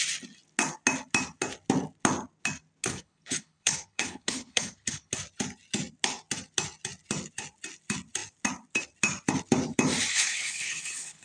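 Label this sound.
mortar and pestle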